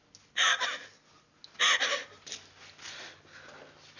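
A frightened woman gasping: two sharp, loud gasps about a second and a half apart, then softer shaky breaths. A low steady hum comes in about halfway through.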